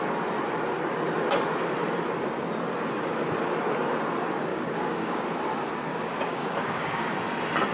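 Steady, even hum of distant city traffic, with two short clicks, one about one and a half seconds in and one near the end.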